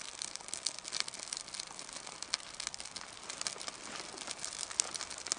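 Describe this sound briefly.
Small campfire of kindling crackling and snapping steadily as it catches.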